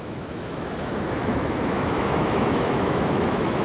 Taitung City, Taiwan - Sound of the waves
Sound of the waves, The weather is very hot
Zoom H2n MS+XY
Taitung City, 大南二號堤防